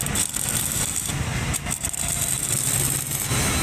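Electric arc (stick) welding on a motorcycle's side-stand mount: the arc crackles and sputters irregularly with brief breaks, over a low steady hum.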